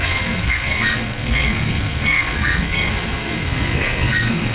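A flock of flamingos calling: many short calls overlapping, several a second, over a steady low background noise.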